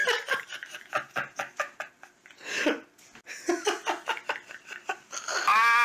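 A person laughing in short, rapid bursts, then a loud drawn-out vocal cry near the end.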